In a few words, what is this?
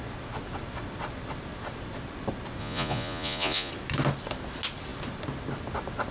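marker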